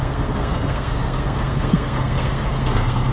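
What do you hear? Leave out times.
Cummins L9 Euro 6 diesel engine of an ADL Enviro500 MMC double-decker bus, heard from on board.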